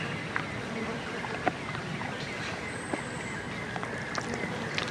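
Natural outdoor ambience: a steady background of insects and birds, with scattered small clicks and a brief high, thin whistle about halfway through.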